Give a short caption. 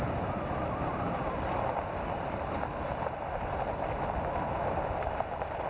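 A car driving on a loose gravel road, heard from inside the cabin: steady tyre crunch on gravel over a low road rumble.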